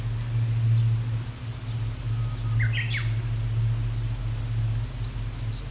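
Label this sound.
sparrow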